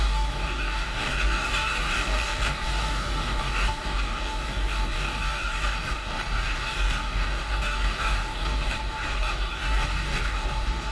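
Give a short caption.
Wind rush and road noise on the camera microphone of a motorcycle at road speed, with its engine running underneath.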